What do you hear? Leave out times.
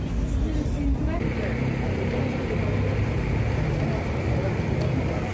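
Outdoor market ambience: indistinct chatter of people around the stalls over a steady traffic rumble.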